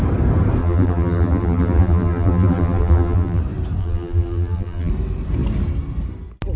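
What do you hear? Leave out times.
Road and engine rumble of a moving car, heard from inside the cabin while driving in traffic.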